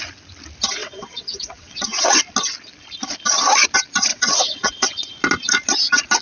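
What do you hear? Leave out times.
Thick fig and potato curry being stirred in a pan with a metal spoon: irregular scraping and wet shuffling.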